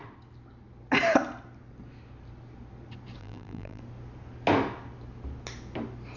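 A young child drinking soda from a bottle, with three short coughing sounds between sips, about a second apart at first and again near the end, and a few faint clicks of the bottle.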